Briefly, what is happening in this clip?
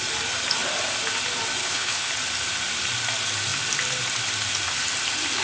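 Breaded chicken fingers deep-frying in hot oil in a pan over a low flame, a faint steady sizzle.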